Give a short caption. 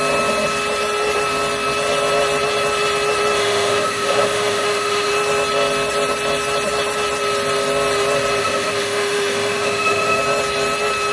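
Power drill running steadily with a high whine while drilling out rivets in a car door's inner panel.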